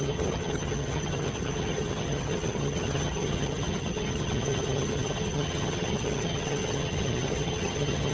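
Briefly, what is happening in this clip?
Helicopter engine and rotor noise heard from aboard the aircraft: a loud, steady drone with a constant whine over a low rumble.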